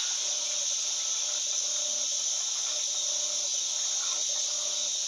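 LT12F 12 kg top-load washing machine agitating a load of bedding in water on a heavy-soil, high-water-level cycle. Water splashes and churns steadily, under a faint motor hum that comes and goes in a regular rhythm.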